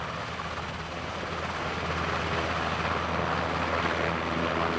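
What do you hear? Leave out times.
Swedish Army NH90 twin-engine military transport helicopter hovering low: a steady beat of the main rotor with a dense rushing noise and a thin high turbine whine.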